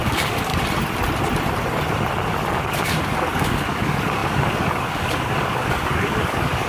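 Steady road and engine noise from a moving vehicle, heard from inside it, with wind buffeting the microphone through an open window.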